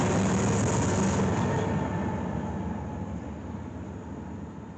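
BNSF diesel locomotive at the back of a hopper freight train passing close by, its engine giving a steady drone over the noise of the wheels. The train sound then fades steadily as it moves away.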